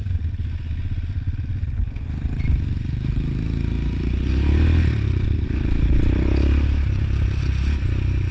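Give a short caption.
Motorcycle engine running while riding, heard from on the bike.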